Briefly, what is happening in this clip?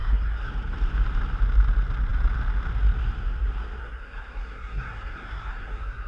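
Wind rushing over the camera microphone of a paraglider in flight.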